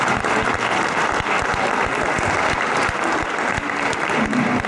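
Audience applauding, a dense clapping with sharp individual clicks standing out through it.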